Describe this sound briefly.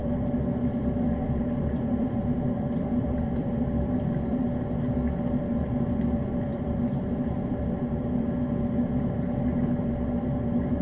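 Steady hum of an electric fan running, with faint small clicks of a cat licking and eating wet food.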